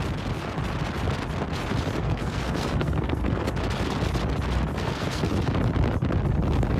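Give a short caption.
Heavy wind buffeting a phone's microphone aboard an open boat, with a steady low rumble underneath.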